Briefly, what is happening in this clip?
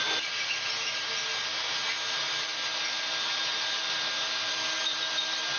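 Drill on low speed driving a carbide-tipped hole saw through 2 mm-wall 316 stainless steel.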